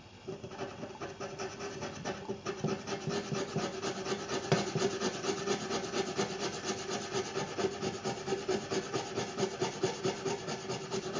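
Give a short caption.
Rust being scrubbed off the metal of a Konica EFJ compact film camera: a fast, rhythmic rasping rub with a steady hum running alongside.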